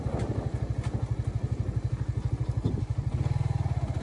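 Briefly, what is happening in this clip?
Suzuki GSX-R150's single-cylinder engine running as the motorcycle is ridden along, recorded from on the bike, with a low, steady throbbing beat.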